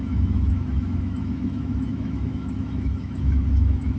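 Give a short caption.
Car interior on a wet road: a steady low rumble of tyres and engine, swelling and easing a little as the car moves.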